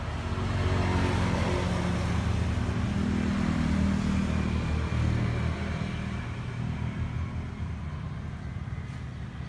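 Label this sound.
engine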